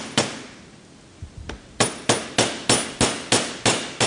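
Hammer tapping the countershaft bearing into a Harley-Davidson Sportster 4-speed transmission's trap door, metal on metal with a short ring after each blow. Two taps come first, then after a pause of about a second and a half a steady run of eight taps, about three a second.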